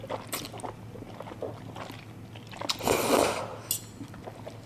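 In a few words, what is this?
eating noodles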